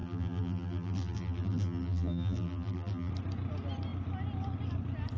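Steady low hum of a motor vehicle idling, with a brief swell about two seconds in.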